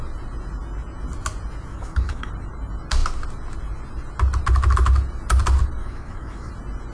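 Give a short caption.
Typing on a computer keyboard: short, irregular bursts of key clicks with pauses in between.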